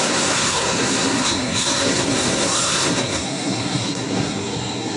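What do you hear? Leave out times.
Industrial machinery running.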